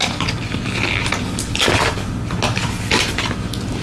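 Plastic packaging on a dog chew being handled and torn open: a string of sharp crackles and snaps, the loudest just under two seconds in.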